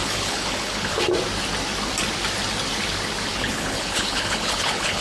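Semolina-and-potato chops deep-frying in a pan of hot oil, a steady sizzle, as they are lifted out with a wire-mesh skimmer. A few light knocks of the skimmer stand out; the loudest is about a second in.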